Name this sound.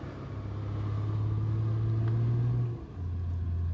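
vehicle engine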